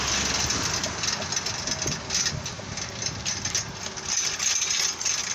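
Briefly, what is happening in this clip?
Town street traffic: steady engine and tyre noise of motor vehicles.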